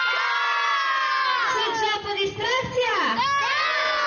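A crowd of children shouting "Da!" ("yes!") together in one long drawn-out yell that drops in pitch at its end, then more shouting and cheering from the group.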